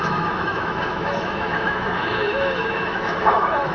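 TV episode soundtrack playing quietly: a steady low background with a few faint, indistinct voice-like sounds.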